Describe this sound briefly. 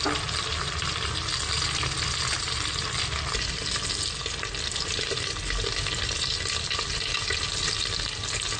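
Pieces of pork skin frying in hot fat in a metal pot: a steady sizzle full of small crackles and pops.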